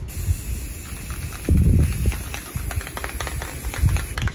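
Aerosol can of white spray paint hissing steadily as paint is sprayed onto the tumbler, cutting off shortly before the end. A dull thump of handling about two seconds in.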